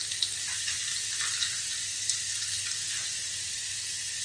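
Fenugreek and cumin seeds sizzling in hot oil in an aluminium pressure cooker: a steady hiss with scattered small crackles as the seeds pop.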